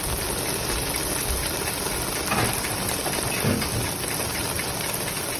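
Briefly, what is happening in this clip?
Scrambled egg, tomato and onion mixture sizzling steadily in a wok.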